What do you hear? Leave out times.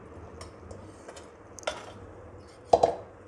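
Steel spoon scraping and clinking against a steel kadai while scooping out stuffing, in scattered short strokes.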